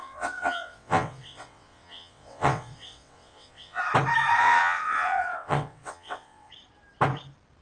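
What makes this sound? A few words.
rooster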